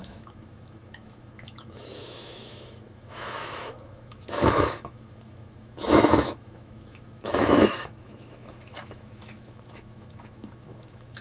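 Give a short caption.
A person eating thick ramen noodles.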